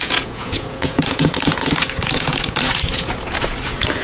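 Long acrylic nails tapping and scratching on a plastic foaming hand soap bottle: a quick, uneven run of clicks and taps.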